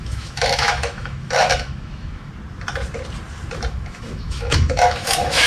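A gloved hand gripping and turning a front car tyre on its wheel, making several short rubbing scrapes. The longest and loudest comes near the end. A low steady hum runs underneath.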